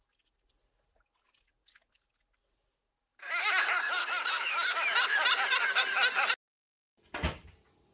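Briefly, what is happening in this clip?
Oxtail broth poured into a bowl.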